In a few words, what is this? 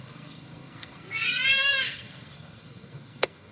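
monkey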